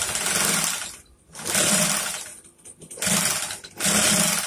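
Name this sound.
sewing machine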